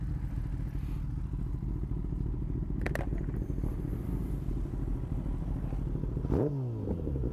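Kawasaki ZX-10R's inline-four engine idling with a low rumble, with a single click about two and a half seconds in, then two quick throttle blips near the end, each rising sharply in pitch and falling straight back. The blips are meant to throw flames from the exhaust.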